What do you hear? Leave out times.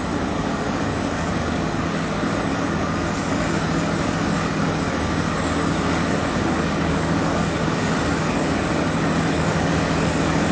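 Diesel engine of a FAW heavy truck loaded with iron, pulling uphill at steady revs and growing steadily louder as it approaches.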